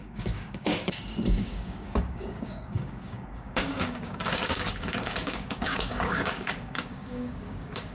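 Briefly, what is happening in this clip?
Kitchen containers being handled.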